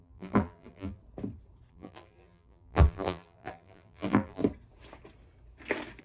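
Loud commotion of things being handled and set down while tidying a room: an irregular run of knocks and thuds, the loudest about three seconds in.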